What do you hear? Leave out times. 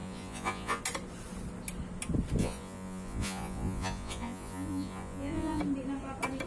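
Metal tools clinking and tapping: a long socket extension bar knocking against bolts and the aluminium radiator frame in a series of sharp, irregular clinks.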